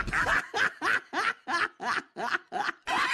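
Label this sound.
laughter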